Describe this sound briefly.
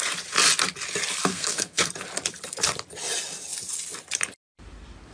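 Hands squeezing, stretching and pulling thick slime, making crackling, tearing sounds.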